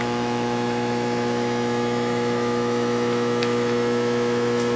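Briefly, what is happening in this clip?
Steady electrical mains hum.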